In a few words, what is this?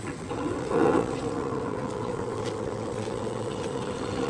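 RC machine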